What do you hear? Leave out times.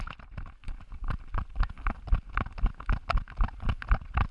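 A chocolate Labrador running along a trail with a camera mounted on its back.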